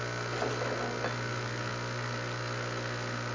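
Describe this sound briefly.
The espresso machine's electric water pump runs with a steady hum, pushing water through the brew boiler to the pod.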